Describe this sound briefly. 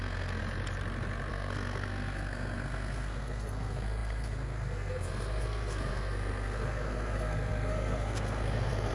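Komatsu D31P bulldozer's diesel engine running steadily, mostly low-pitched.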